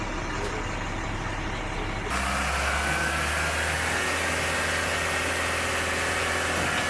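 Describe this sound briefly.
Concrete truck and trailer-mounted concrete pump running steadily.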